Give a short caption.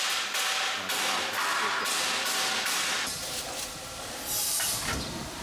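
Compressed-air pulses from an automatic powder feed center.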